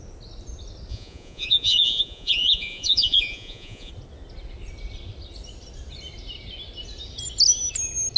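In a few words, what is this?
bird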